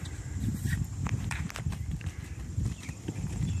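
Hooves of a filly and a mare moving over grass: dull, irregular thuds, with a few sharp clicks between one and two seconds in.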